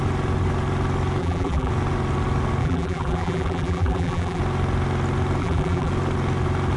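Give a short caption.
Kawasaki W800's air-cooled parallel-twin engine and exhaust, heard from the rider's seat, running steadily at road speed.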